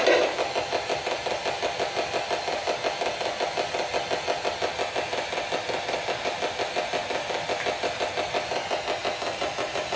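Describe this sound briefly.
Ghost box (spirit box) radio sweeping through stations.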